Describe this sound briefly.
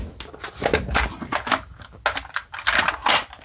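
Irregular clicks and knocks of a clear plastic storage case of sponge daubers being handled, and a dauber taken out and set down on the craft mat.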